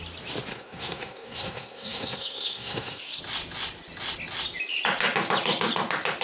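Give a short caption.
Birds chirping in several bouts of quick high trills that fall in pitch, over a dense, fast ticking.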